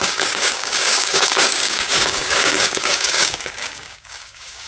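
Plastic bubble wrap crinkling and crackling as it is handled and pulled off a vinyl LP sleeve, stopping near the end.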